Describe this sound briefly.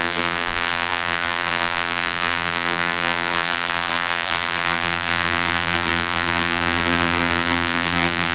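Steady rain falling on leaves, an even hiss of drops, with low rumbles of distant thunder swelling and fading underneath several times.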